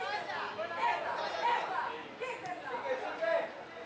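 Several indistinct voices talking and calling at once, overlapping, with no clear words.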